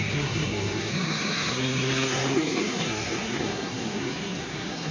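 An engine running nearby, a pitched hum that drifts slightly and is loudest about two seconds in.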